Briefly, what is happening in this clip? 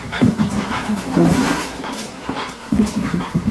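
Small puppies play-fighting, giving short bursts of puppy noises over the sound of scuffling.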